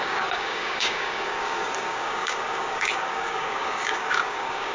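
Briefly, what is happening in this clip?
Eggs cracked against the rim of an enamelled cast-iron pot: several sharp taps and cracks.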